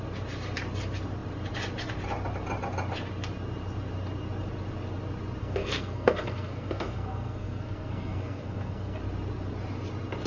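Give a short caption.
A metal spoon scooping thick whipped instant-coffee foam into a silicone piping bag: soft scrapes with a few short clicks of the spoon against the bag and bowl, over a steady low hum.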